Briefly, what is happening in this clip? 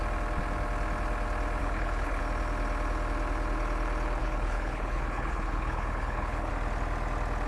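Wheel loader's diesel engine running under load as its hydraulics lift a steel dump-truck bed on the forks.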